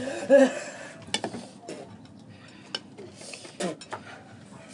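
A metal fork clinking and scraping against a ceramic bowl as noodles are stirred and lifted, with a few sharp separate clicks. A short vocal sound comes about half a second in.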